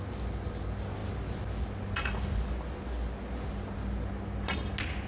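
Snooker balls clicking in a quiet match arena: one click about two seconds in, then two sharp clicks close together near the end, over a faint steady hum.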